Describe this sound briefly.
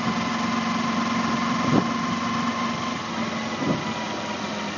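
Kawasaki Ninja 250R's parallel-twin engine running steadily under way, heard from on the bike with rushing wind noise. The engine note sinks slowly in pitch, and a few short knocks are heard along the way.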